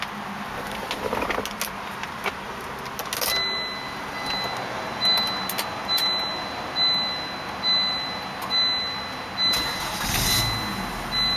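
Keys clicking and jangling at the ignition of a 1999 Volvo S70. From about three and a half seconds in, the car's warning chime dings steadily, a little faster than once a second. Near the end the engine cranks briefly and starts, settling to an idle while the chime keeps going.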